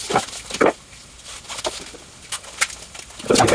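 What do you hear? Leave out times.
Scattered light clicks and taps of a ratchet strap's metal hook and buckle being handled as the strap is fitted around a cedar-strip kayak hull.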